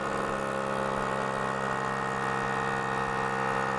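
Small electric air pump running with a steady hum, sucking the air out of a balloon gripper so the filler material inside contracts and grips a rock.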